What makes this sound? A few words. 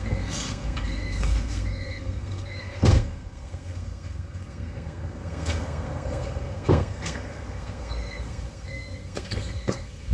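car engine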